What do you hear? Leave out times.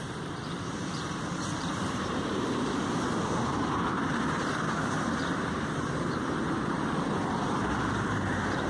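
Road traffic passing on a road bridge: tyre noise swelling as vehicles go by.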